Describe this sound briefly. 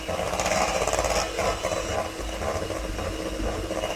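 Electric hand mixer running steadily, its beaters whisking a thick cream and banana mixture in a stainless steel bowl.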